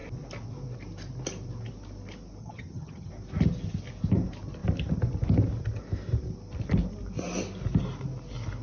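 A person chewing food close to the microphone, with irregular short mouth clicks and smacks starting about three seconds in. A brief hummed "mm" comes near the end.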